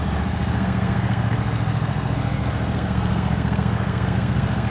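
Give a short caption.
Black garden tractor's small engine running steadily as it is driven slowly.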